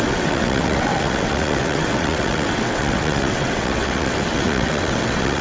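Steady hum and rumble of a JR 211 series 3000 electric train, heard from the front of the train, with an even, air-conditioner-like drone and no distinct clicks or knocks.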